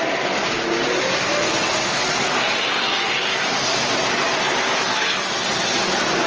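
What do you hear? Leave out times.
Triang model trains running on steel track: a steady electric-motor whir with wheel rattle and clatter, the hum wavering in pitch as the trains change speed.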